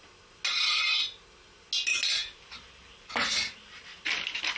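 A spoon scraping the last of a thick, creamy soup out of a steel saucepan in several short separate strokes, with clinks of metal on metal and a louder knock about three and a half seconds in.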